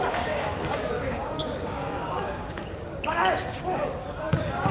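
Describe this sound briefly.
Players and onlookers shouting and calling across a football match, with scattered thuds of the ball being kicked on a hard court.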